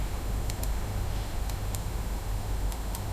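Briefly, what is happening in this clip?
Computer mouse clicking: several single sharp clicks at uneven intervals over a faint, steady low hum.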